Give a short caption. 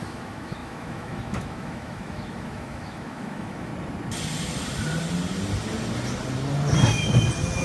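R42 New York subway train pulling out and running on an elevated steel track.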